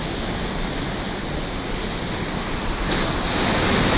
博愛里, Chenggong Township - Sound of the waves
Traffic Sound, Sound of the waves, The weather is very hot
8 September 2014, 11:27